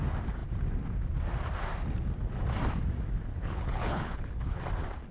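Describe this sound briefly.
Wind buffeting the microphone of a skier moving downhill, a heavy steady rumble.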